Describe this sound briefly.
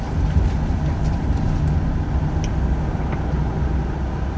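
Volvo FH 500 truck's straight-six diesel engine running steadily, heard from inside the cab, with a few scattered light clicks and knocks.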